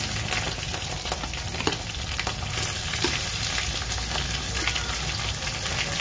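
Raw chicken pieces sizzling and crackling as they hit hot oil and browned onions in a wok.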